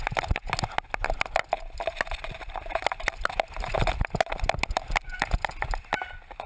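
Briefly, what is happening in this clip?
Mountain bike rattling over a rough, rooty dirt trail at speed: a dense, irregular clatter of rapid knocks from the bike's frame and wheels hitting bumps.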